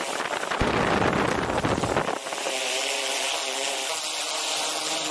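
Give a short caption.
DJI Inspire 2 drone's rotors running in flight, heard from the camera it carries.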